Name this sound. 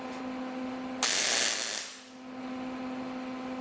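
MIG welder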